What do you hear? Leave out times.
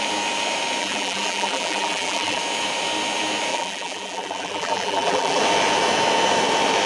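Electric blower forcing air into a charcoal forge fire, a steady rush of air with a constant high whine.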